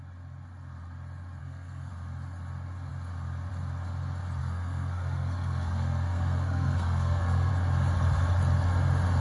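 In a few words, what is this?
tractor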